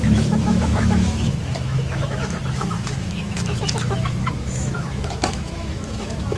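Chickens clucking while they peck at grain, with a few sharp taps scattered through and a steady low hum underneath.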